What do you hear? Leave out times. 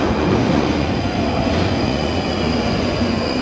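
London Underground Northern line 1995 stock train running into the platform, a steady loud rumble of wheels on rail.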